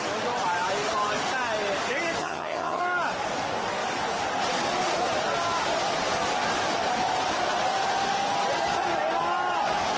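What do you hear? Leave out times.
Crowd of protesters shouting over one another: many raised voices at once, with single yells standing out from the din.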